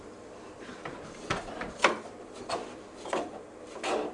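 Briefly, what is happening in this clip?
Dog sniffing and nosing at the holes of an aluminium scent-search board.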